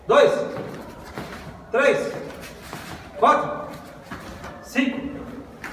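A man's voice calling out short counts, four calls about a second and a half apart.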